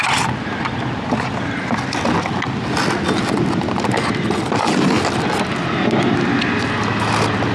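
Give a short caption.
Handling noise.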